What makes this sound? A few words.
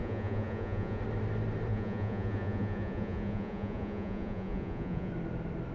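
scooter engine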